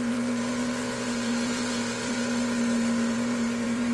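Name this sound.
motor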